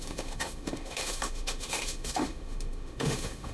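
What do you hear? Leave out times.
Light handling noises at a table: scattered soft clicks and rustles.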